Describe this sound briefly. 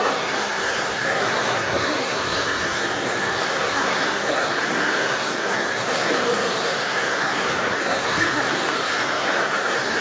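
Several radio-controlled dirt oval race cars lapping together, their motors giving a steady, high-pitched whine that wavers in pitch as they speed up and slow through the turns.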